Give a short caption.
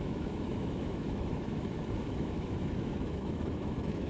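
Steady rushing of water pouring out of a concrete spillway pipe into a creek pool, an unbroken, even noise.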